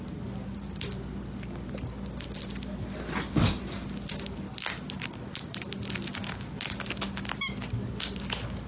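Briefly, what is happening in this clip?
A white-faced capuchin monkey handling and licking a hard-candy ball lollipop that still has part of its plastic wrapper on. The sound is irregular small crinkles, crackles and mouth clicks.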